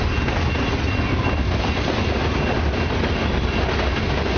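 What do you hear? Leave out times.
Freight cars of a long mixed train (covered hoppers, autoracks and tank cars) rolling past, their steel wheels running on the rails with a steady, even rumble.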